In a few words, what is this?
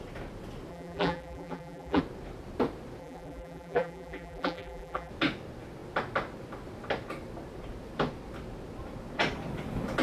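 Jeep roof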